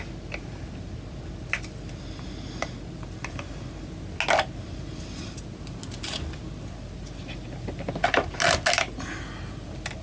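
Sparse clicks and taps of small plastic craft pots, cups and tools being handled on a tabletop while glitter is added to a resin clock mould, with a louder cluster of knocks about eight and a half seconds in.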